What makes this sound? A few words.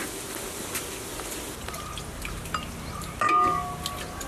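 kitchen utensils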